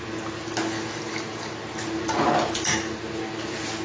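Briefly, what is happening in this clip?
A utensil stirring a liquid marinade with sliced onions in a bowl: light clinks against the bowl.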